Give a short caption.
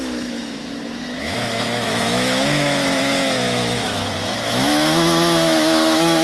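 Two-stroke chainsaw cutting into a western red cedar log, the engine revving up under the cut and easing off again several times as the carver shapes the wood.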